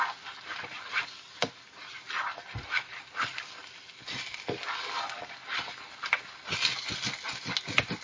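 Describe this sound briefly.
Silicone spatula stirring thick food in a metal pot, with irregular wet squelches, scrapes and knocks against the pot.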